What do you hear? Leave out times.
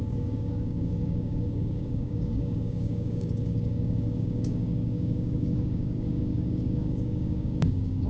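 Diesel railcar running, heard from inside the carriage.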